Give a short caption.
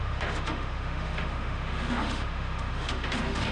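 New Holland T2420 compact tractor's diesel engine idling steadily, with scattered metallic clanks and rattles over it.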